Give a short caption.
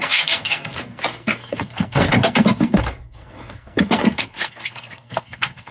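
Irregular scraping, rubbing and knocking of hand work on a wall, in uneven loud spells.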